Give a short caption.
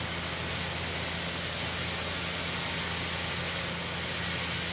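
Large band sawmill running, its blade sawing lengthwise through a big hardwood log: a steady motor hum under a noisy cutting sound that swells and eases a few times.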